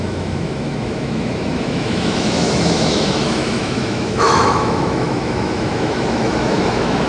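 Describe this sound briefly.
A man breathing heavily while catching his breath, over a steady low background rumble.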